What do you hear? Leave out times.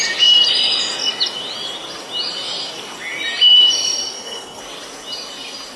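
Many birds chirping and calling over a steady background hiss.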